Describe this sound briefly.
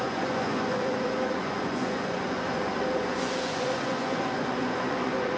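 Steady hum of a GO Transit diesel train standing at the platform.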